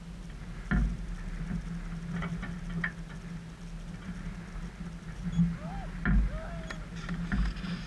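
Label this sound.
clicks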